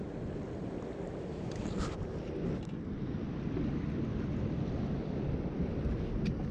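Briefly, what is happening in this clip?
Steady rush of turbulent river water in the boiling current below a dam's hydro outlets, mixed with wind on the microphone.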